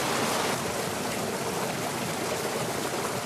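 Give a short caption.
Shallow rocky stream running over and between stones: a steady babble of flowing water.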